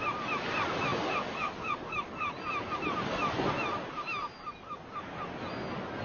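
Ocean surf washing onto a beach, with a bird calling over it in a fast run of short notes that stops about four and a half seconds in.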